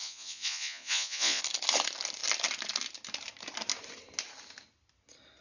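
Shiny booster-pack wrapper crinkling and tearing as it is ripped open by hand: a dense run of crackles that dies away about five seconds in.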